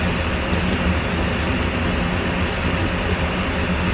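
Steady low hiss and hum of room noise, with a few faint clicks in the first second.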